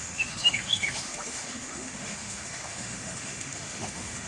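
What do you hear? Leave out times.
A stream flowing and trickling steadily.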